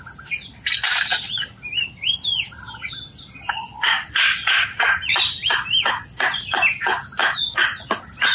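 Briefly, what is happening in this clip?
Forest ambience: birds chirping and calling over a steady high-pitched insect drone.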